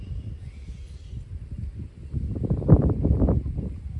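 Wind buffeting the phone's microphone, a gusty low rumble that swells into a stronger gust about three seconds in.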